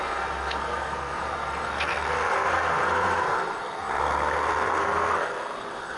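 Farm tractor engine running steadily, its low drone dropping away briefly about four seconds in and easing off near the end.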